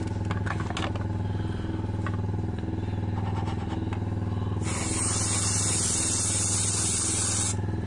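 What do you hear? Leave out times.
Airbrush spraying satin varnish in hissing bursts that start and stop sharply.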